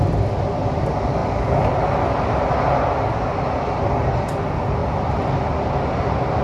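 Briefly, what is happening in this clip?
CT251 metro train running through a tunnel, heard from inside the front car.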